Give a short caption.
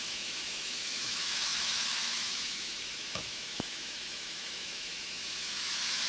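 Strips of steak sizzling steadily in hot oil in a frying pan.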